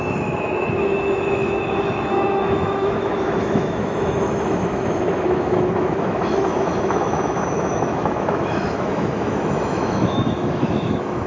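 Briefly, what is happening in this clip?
Freight train's cars rolling around a tight curve: a steady rumble of steel wheels on rail, with high-pitched wheel squeal from the curve that comes and goes in shifting tones.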